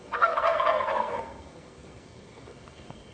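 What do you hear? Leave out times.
Wild turkey toms gobbling.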